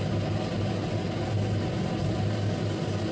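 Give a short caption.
Steady low hum of an electric motor running, with a dense rush of noise over it.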